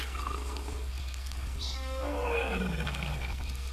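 A roar-like call that slides down in pitch for about a second, starting about halfway through, over a steady low hum.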